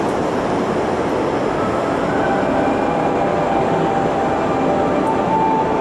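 Steady running noise of a shinkansen high-speed train at a station platform, a dense even rush with a few faint steady tones a little past halfway.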